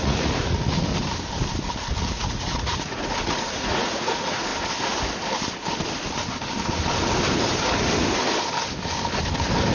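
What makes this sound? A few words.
wind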